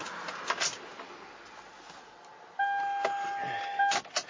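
Keys clicking at the ignition of a 2004 Toyota Highlander, then the dashboard warning chime: a single steady tone held for about a second and a half, cut off by a couple of sharp clicks near the end.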